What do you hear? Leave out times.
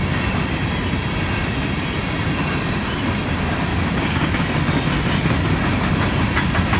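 Empty coal train's steel hopper cars rolling past close by, their wheels clicking steadily over the rail joints in a continuous clickety-clack.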